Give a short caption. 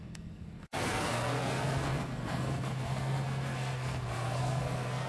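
Off-road 4x4 vehicle engine running steadily as it climbs a dirt track, with wind noise on the microphone.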